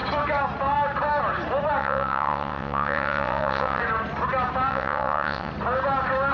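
Indistinct talking throughout, over a steady low rumble.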